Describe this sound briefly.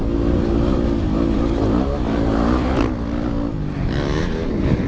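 Yamaha WR250R's single-cylinder four-stroke engine racing on a dirt bike, its pitch rising and falling with throttle and gear changes.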